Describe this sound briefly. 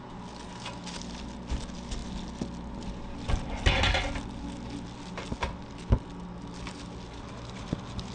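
Food-preparation sounds: scattered light knocks, clinks and taps of utensils and dishes over a steady equipment hum.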